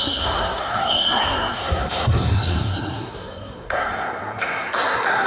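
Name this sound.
table tennis ball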